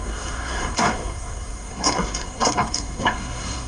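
A few scattered metallic clicks and taps of a socket wrench and extension being handled and fitted onto a bolt, the sharpest about a second in.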